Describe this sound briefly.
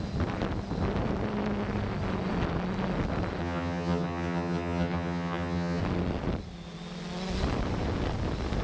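3DR Solo quadcopter's motors and propellers humming steadily in flight, heard from the camera on board, with wind rushing over the microphone.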